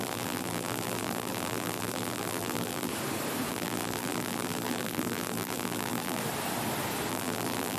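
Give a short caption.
Steady rush of a rocky mountain stream's rapids, a constant loud water noise.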